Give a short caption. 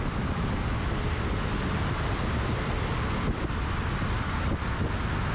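Loud, steady wind rush on the microphone of an electric scooter ridden fast downhill.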